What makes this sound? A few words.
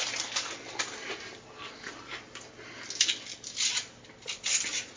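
plastic wrapper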